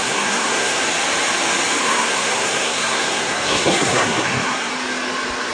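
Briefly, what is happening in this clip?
Handheld hair dryer running steadily while blow-drying hair: an even rush of air with a steady hum underneath.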